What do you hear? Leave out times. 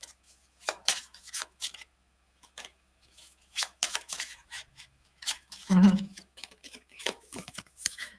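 Tarot cards being shuffled and handled by hand: a run of crisp, irregular clicks and snaps of card edges.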